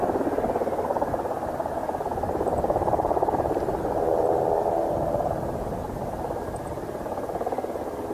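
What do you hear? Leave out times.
Mitsubishi F-2 fighter's turbofan engine running at idle as the jet taxis, a steady hum with a faint whine, while strong wind rumbles on the microphone.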